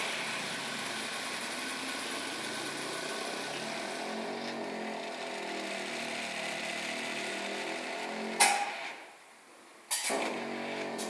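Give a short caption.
Air-operated liquid filling machine running through its cycles: a steady mechanical whir punctuated by sharp pneumatic hisses and clicks.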